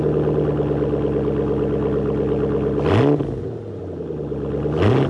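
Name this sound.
car exhaust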